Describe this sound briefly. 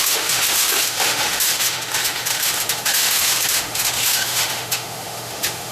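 Aluminium foil crinkling and rustling as a hand spreads and presses it over a metal pan.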